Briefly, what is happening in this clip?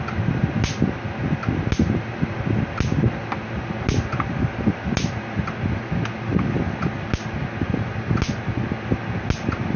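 Zareba Red Snap'r LI30C electric fence charger sparking across a screwdriver bridged between its fence and ground terminals.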